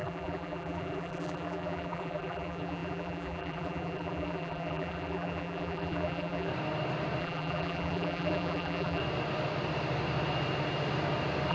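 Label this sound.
freight train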